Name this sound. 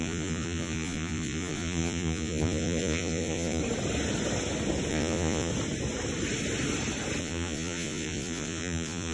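jet engine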